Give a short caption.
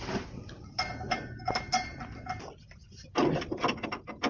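Metal clanks and rattles of tools and drivetrain parts being handled during truck clutch disassembly.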